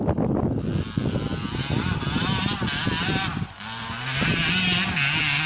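Kawasaki pit bike engine running as it is ridden on a dirt track, its pitch wavering up and down with the throttle, then holding a steadier note from about three and a half seconds in.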